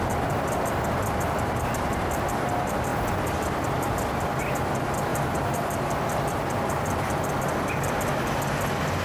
Stuart Street Park, Perth, Western Australia - Cicadas and Birds in Small, Urban Park.
Classic beginning of summer sounds for Perth. Not a great recording, needed a 200hz high pass filter because of the traffic and wind noise, but it captures a sense of place and season. I was facing into the small, grassy hedge. Zoom h2n with Zoom windscreen and ATX m40x cans.